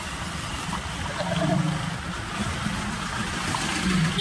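A running vehicle heard on the move, its engine hum under steady wind and road hiss. A vehicle horn beeps loudly near the end.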